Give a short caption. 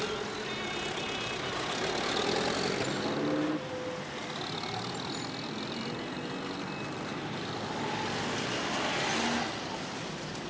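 Busy city street traffic: car and truck engines running in a continuous din, with voices mixed in.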